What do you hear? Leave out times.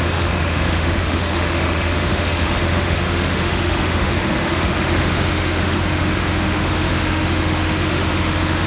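Deutz-Fahr C7206 combine harvester running steadily while harvesting wheat: a deep, even engine hum under the constant noise of its threshing and header machinery.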